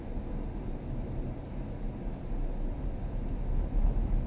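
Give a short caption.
Vehicle driving along an unpaved dirt road.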